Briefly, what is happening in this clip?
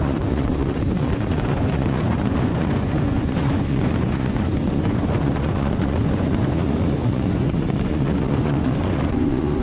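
Wind rush over the microphone mixed with a BMW inline-four superbike's engine cruising at highway speed.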